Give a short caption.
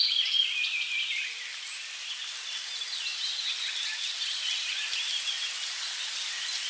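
A small songbird singing.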